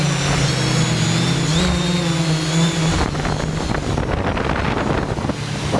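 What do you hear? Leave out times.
The motors and propellers of a 3DR X8 coaxial octocopter hum steadily, heard through the camera riding on the drone, with the pitch shifting a little as the motor speeds change.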